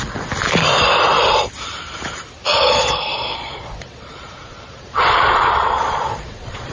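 A man breathing hard, with four heavy exhalations a second or two apart, winded from heaving a whitetail buck upright by its antlers.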